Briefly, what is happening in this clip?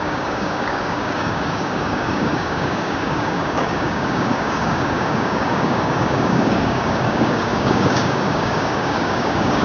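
Adelaide Metro 4000-class electric train running along the track, a steady rumble of wheels on rail that slowly grows louder.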